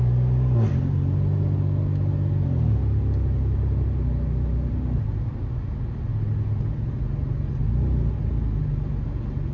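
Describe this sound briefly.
Straight-piped, catless exhaust of a 2015 Ford Taurus Limited under way.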